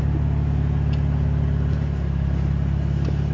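BMW M4 Convertible's twin-turbo inline-six idling steadily, a low even hum.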